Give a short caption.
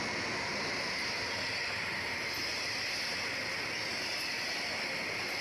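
Freight train passing at speed close by.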